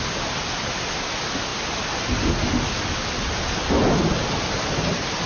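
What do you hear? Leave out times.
Rain falling steadily.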